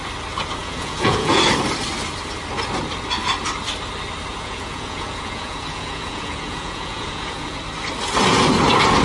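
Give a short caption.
Tow truck's engine running steadily while it winches an overturned tractor-trailer back upright.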